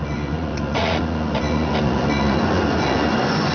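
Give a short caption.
CSX GP40-2 diesel locomotive's turbocharged V16 engine approaching and passing close by.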